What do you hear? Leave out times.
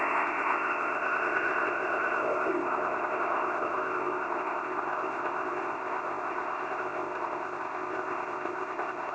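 Steady hiss of band noise from an Icom IC-756PRO III shortwave transceiver's speaker, tuned to 14.275 MHz on the 20 m band between transmissions, heard only within the receiver's narrow voice passband.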